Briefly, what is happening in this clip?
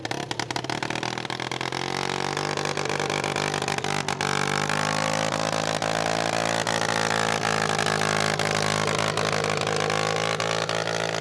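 Honda 50R mini bike's small single-cylinder four-stroke engine running at a steady fast idle just after starting.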